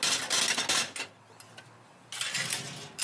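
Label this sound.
electric motor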